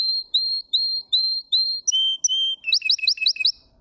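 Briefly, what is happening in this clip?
Domestic canary singing long rolling trills and fast chopped runs of high repeated notes.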